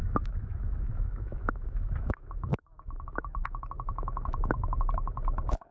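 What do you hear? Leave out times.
Underwater sound picked up by a camera held below the water's surface.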